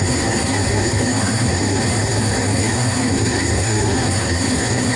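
Pot of tea on a gas hob coming to the boil: a steady rumbling hiss of the burner flame and the heating liquid.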